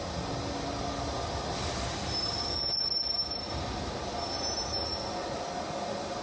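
Steam-hauled passenger train rolling through a station, heard from a carriage window: a steady running rumble with a high metal-on-metal squeal from the wheels on the rails, twice, loudest about two to three seconds in.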